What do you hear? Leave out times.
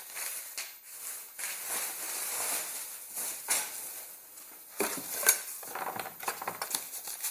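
Sheets of paper and cardboard rustling, sliding and crinkling as they are handled in a wooden drawer.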